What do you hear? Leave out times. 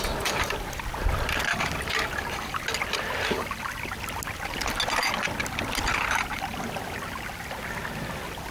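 Wet splashing and sloshing in shallow water and mud, with irregular clicks, knocks and rustles, as a trapped beaver and a steel foot trap on a rebar drowning rod are handled.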